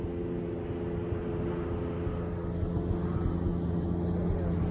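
A light propeller airplane flying overhead, a steady engine drone without rise or fall.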